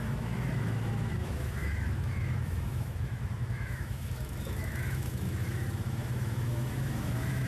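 Crows cawing repeatedly in short calls over a steady low engine hum.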